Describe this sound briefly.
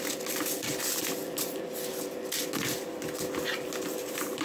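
Hard plastic clicks and knocks with rustling paper as seed packets are handled in a compartmented plastic organizer case and its lid is shut, over a steady hum.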